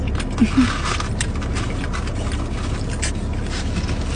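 Scattered small clicks and rustles of food and its wrapping being handled while eating, over a steady low hum in a car's cabin. A brief murmur comes near the start.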